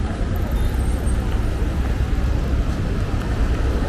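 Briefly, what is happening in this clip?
Steady city road-traffic noise.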